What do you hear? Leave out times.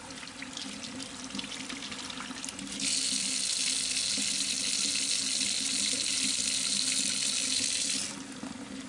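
Water running into a surgical tray.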